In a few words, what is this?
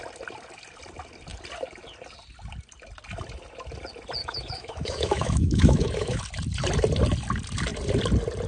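spring water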